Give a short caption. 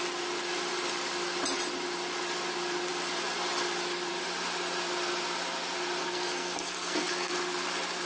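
Sun-dried rice-and-sago vadam (rice papad) deep-frying in hot oil.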